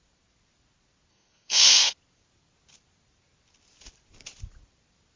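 Male satin bowerbird giving one loud, harsh, hiss-like call about one and a half seconds in, followed by a few fainter short scratchy sounds.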